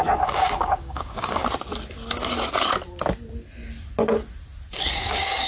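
Small figurines being handled and set down on a hard tabletop: scattered light clicks, taps and scrapes, with a brief rustle of cardboard packaging about four and a half seconds in.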